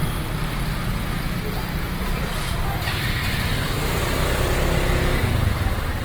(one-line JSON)
{"title": "Minquan St., Hukou Township - walking in the Street", "date": "2017-01-18 11:15:00", "description": "walking in the Street, Traffic sound, Various street vendors", "latitude": "24.90", "longitude": "121.05", "altitude": "86", "timezone": "GMT+1"}